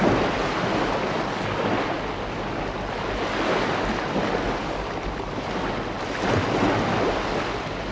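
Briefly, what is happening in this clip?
Calm sea wash.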